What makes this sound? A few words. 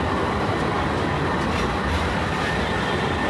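vehicle horn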